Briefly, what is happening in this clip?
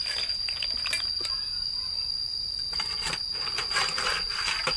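Steady, unbroken high-pitched insect drone, with scattered light clicks and knocks over it.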